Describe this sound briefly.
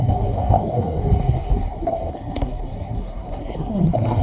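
Underwater sound recorded on a diver's camera.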